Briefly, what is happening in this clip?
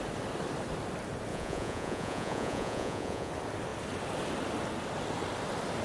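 Ocean surf breaking on a beach, with wind on the microphone.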